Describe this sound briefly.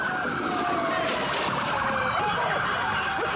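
Police sirens wailing, the pitch sweeping slowly down and back up, over street crowd noise.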